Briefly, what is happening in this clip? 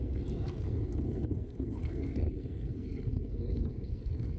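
Water sloshing as someone wades chest-deep and feels through floating water mimosa, under a loud, steady low rumble.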